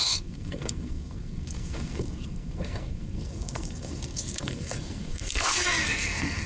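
A cast with a Quantum baitcasting reel about five seconds in: a swish of the rod, then the spool whirring and falling in pitch as line pays out. Under it, steady wind and water noise and a few small clicks of the reel being handled.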